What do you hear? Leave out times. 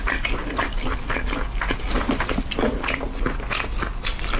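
Close-miked eating of cooked snail meat.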